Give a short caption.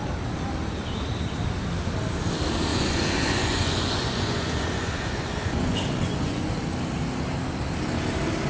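Steady street traffic rumble.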